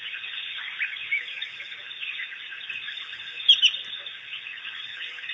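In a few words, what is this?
wild dog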